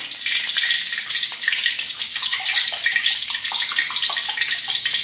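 Hot cooking oil sizzling and crackling in an aluminium wok, a steady hiss full of small pops as the oil heats for frying.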